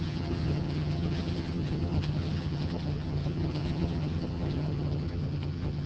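Heavy wind buffeting the microphone over rushing water and spray from the hulls of a small sailing catamaran moving fast. A faint steady hum comes through for the first two seconds and again for about a second around the middle.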